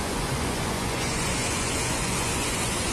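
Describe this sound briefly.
Floodwater of the Bogatha waterfall and its river rushing steadily, swollen by heavy rain.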